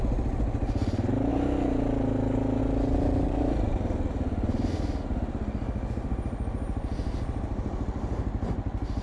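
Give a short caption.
Honda motorcycle engine running under way, its pitch rising and falling as it is throttled up and eased off a few times in traffic.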